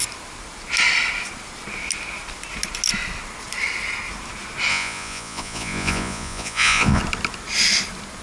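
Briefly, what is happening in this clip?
A rock climber's heavy breathing during exertion.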